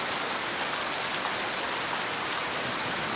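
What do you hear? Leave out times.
Heavy rain falling steadily: a dense, even hiss with scattered sharper ticks of single drops.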